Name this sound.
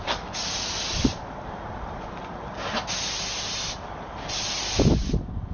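spray gun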